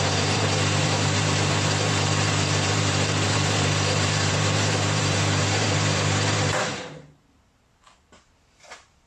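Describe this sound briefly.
Boxford AUD lathe's electric motor and spindle running in reverse.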